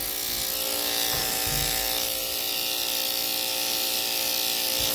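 Electric dog-grooming clippers running with a steady buzz as they are worked over a puppy's coat.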